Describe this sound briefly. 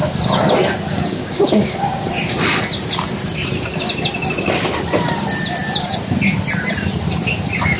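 Small birds chirping over and over.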